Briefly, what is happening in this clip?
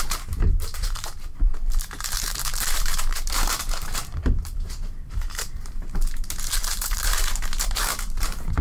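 Foil trading-card pack wrappers being torn open and crinkled by hand, in repeated rustling bursts.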